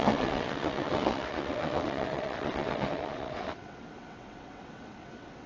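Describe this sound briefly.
Meitetsu electric train passing close by at speed, its wheels clattering over the rail joints as the sound fades away.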